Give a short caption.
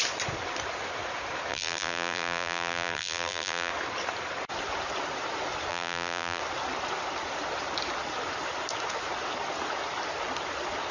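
Steady rushing noise like flowing water.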